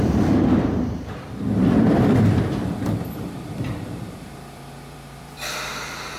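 Sotetsu 8000 series train's sliding passenger doors closing: two broad whooshes of door movement, the second about two seconds in and the louder. Near the end a steady electrical hum of several tones starts suddenly under the car.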